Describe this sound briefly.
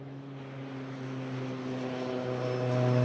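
The Caterham SP/300.R prototype's Rotrex-supercharged 2.0-litre Ford Duratec four-cylinder holds a steady note as the car passes at speed.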